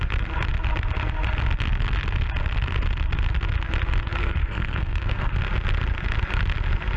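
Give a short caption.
Onboard sound of a racing kart at speed: its engine running, mixed with a dense rush of wind noise on the camera microphone, loud and steady with no breaks.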